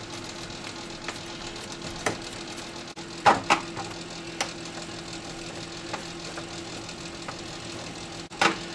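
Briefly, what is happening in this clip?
Screws being undone from a CRT monitor's plastic back case with a hand screwdriver.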